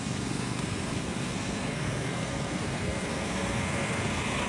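A small engine running steadily, growing louder near the end.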